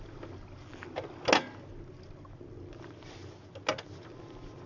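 Knocks and clunks from handling a loaded touring motorcycle and its luggage cases: two sharp knocks, one about one and a half seconds in and a second near four seconds. A faint steady tone begins just after the second knock.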